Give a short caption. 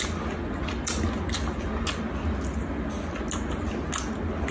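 A person eating close to the microphone, biting and chewing grilled egg and fresh leafy herbs. Many small, sharp clicks and crunches come at irregular intervals over a steady low hum.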